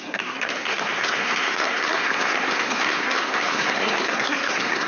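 An audience in a hall applauding, dense steady clapping that starts as the poem ends.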